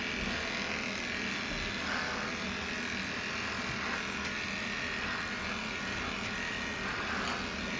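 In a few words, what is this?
hair clippers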